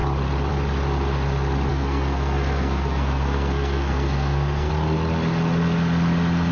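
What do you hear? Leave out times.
1999 Mercury 25 hp two-stroke outboard running at low speed.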